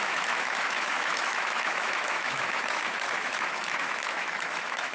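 Large audience applauding, a dense steady clatter of many hands clapping that eases off slightly near the end.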